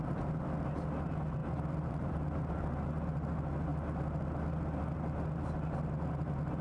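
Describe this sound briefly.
Steady cabin noise of a Boeing 737-700 in high-altitude flight, heard from inside the cabin: the low drone of its CFM56 turbofan engines mixed with the rush of air over the fuselage, unchanging throughout.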